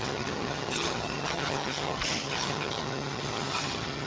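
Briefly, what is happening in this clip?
A large mass of bread dough being pressed and patted by hand on a wooden pizza peel, giving scattered short knocks and thuds at irregular intervals. Underneath runs a steady mechanical hum of kitchen equipment.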